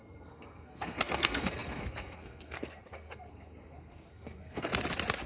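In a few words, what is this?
pigeon wings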